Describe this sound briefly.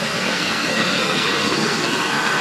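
Road traffic going by.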